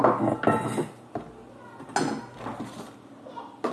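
A young girl talking in short phrases while working a lump of slime on a tabletop, with a few small clicks and knocks from her hands and the slime on the table.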